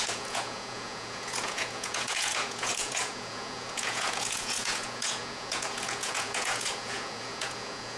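Aluminum foil crinkling in irregular short crackles as metal tongs pull back a foil tent over a roasting pan. The crackles are loudest near the start and again about two to three seconds in.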